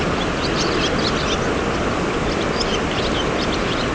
진도 갯벌_exposed mudflat on Jindo...mudflat life stirring